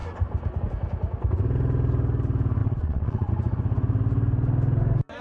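Royal Enfield Classic 350's single-cylinder engine running on the move, with an even, rapid exhaust pulse, getting louder about one and a half seconds in. It cuts off suddenly near the end, and voices follow.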